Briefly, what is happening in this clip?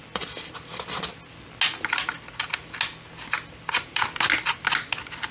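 Hands fitting and seating the plastic clutch-side cover on a Stihl 025 chainsaw: irregular clusters of sharp clicks and plastic knocks, with short quiet gaps between them.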